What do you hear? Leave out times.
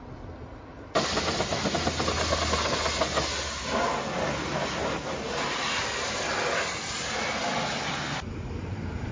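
High-pressure washer jet spraying water onto a truck.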